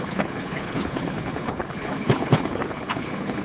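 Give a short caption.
Narrow-gauge steam train running, heard from aboard a coach: a steady rumble and hiss, with irregular sharp clicks of the wheels over the rail joints.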